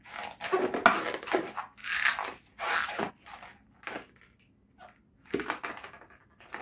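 Latex twisting balloons rubbing and squeaking under the fingers as they are twisted and shaped, in irregular short bursts with brief pauses.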